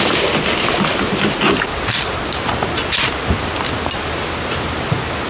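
Three short scrapes, the last two about a second apart, then one sharp click, from hands lighting a campfire in a pile of dry wood shavings and split kindling.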